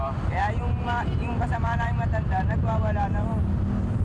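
A woman talking over a steady low rumble of road traffic.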